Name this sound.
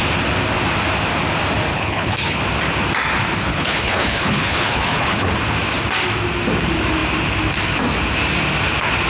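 background noise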